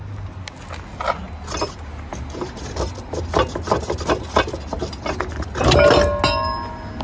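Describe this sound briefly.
Metal clinking and rattling as a Brahma wheel lock is unlocked and worked off a camper trailer's wheel.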